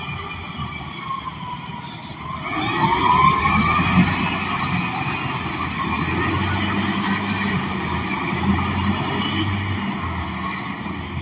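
Gillig BRT transit bus with a Cummins Westport L9N natural-gas engine and an Allison B300R transmission pulling away. About two seconds in, the engine picks up and a whine climbs in pitch as the bus accelerates, then it runs on steadily as it drives off.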